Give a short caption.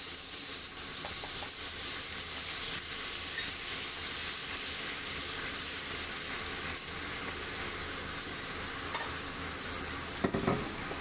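Sliced onions sizzling in hot oil in a stainless steel skillet, a steady frying hiss. A few short knocks come through it.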